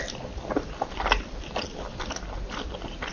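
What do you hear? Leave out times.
Close-miked chewing and wet mouth sounds of a person eating thin-skinned Korean dumplings (mandu).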